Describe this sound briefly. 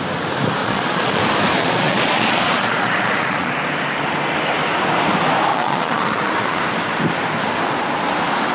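Steady rush of a flooded stream's fast brown water with wind buffeting the microphone, and road traffic swelling past and fading several times.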